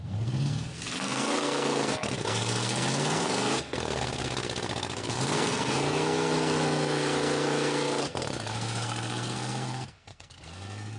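Pickup truck engine revved hard again and again, its pitch climbing and holding high, then falling back near the end. The truck barely creeps for all the revs: the transmission is slipping, which the owners take for a ruined transmission on its last leg.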